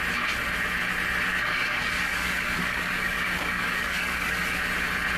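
Shortwave static from a Telefunken Salzburg 5094W console radio's speaker as it is tuned between stations: a hissing rush that swells and fades, broken by a few sharp clicks of outside interference that the owner says is not the radio itself, over a steady low hum.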